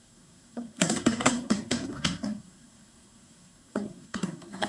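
Clicks and knocks of colour bulbs being pushed and twisted into plastic lamp holders on a board: a short click near the start, a busy run of clatter about a second in, and more near the end.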